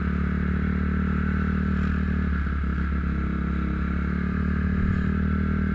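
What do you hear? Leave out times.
2004 Honda CRF250R's single-cylinder four-stroke engine under way at moderate speed, the revs rising and falling several times with throttle and gear changes.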